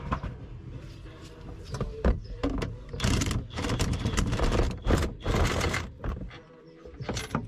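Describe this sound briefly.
Ratchet wrench on a long extension being worked in a car's engine bay.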